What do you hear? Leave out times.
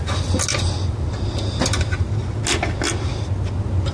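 Hand ratchet clicking in about five short, faint bursts, spaced irregularly, as bolts on an engine's timing cover are backed out.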